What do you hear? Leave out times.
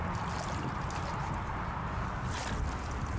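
Water splashing and sloshing as a hooked common carp is played at the surface and scooped up in a landing net.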